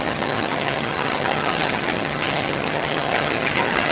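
Steady crowd noise in a large indoor ice hall: spectators cheering and shouting for a skater.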